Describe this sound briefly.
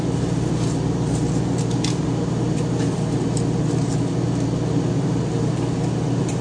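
Steady low electrical hum.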